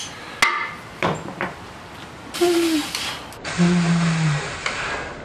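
A hammer striking the bottom end of a BMW M20 engine's cast-iron block during teardown: two sharp, ringing metal knocks in the first second, then two lighter taps. After that comes a stretch of hissy shop noise.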